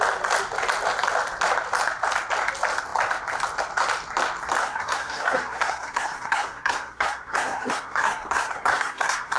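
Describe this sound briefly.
Audience applauding: the clapping starts all at once and keeps up steadily for about half a minute.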